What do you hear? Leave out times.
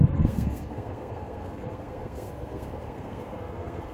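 Car interior noise while driving: a steady low engine and tyre rumble heard from inside the cabin.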